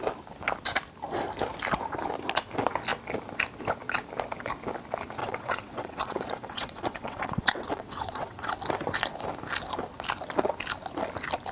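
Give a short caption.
Close-miked chewing of braised stingray, with the soft cartilage crunching between the teeth in a dense run of small crackles.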